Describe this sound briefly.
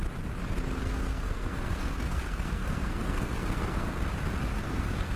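Triumph Rocket 3's 2,500 cc three-cylinder engine running steadily at highway speed under a heavy rush of wind and road noise, with a faint engine note that shifts pitch a few times.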